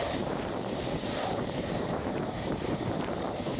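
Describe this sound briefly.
Longboard wheels rolling fast over rough asphalt, a steady loud rumble mixed with wind buffeting the microphone.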